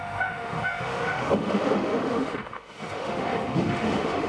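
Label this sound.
level crossing bell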